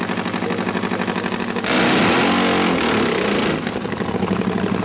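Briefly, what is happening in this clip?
Nitro-burning Super Twin Top Fuel Harley-Davidson V-twin drag bike engine idling steadily.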